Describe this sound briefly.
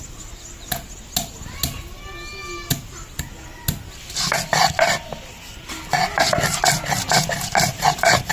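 Garlic and ginger being crushed with a hand-held stone on a flat stone grinding slab.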